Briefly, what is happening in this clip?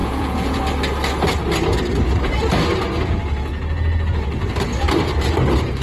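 Natural-gas automated side-loader garbage truck idling while its arm lifts and tips a trash cart, giving a string of knocks and bangs as the cart and trash hit the hopper.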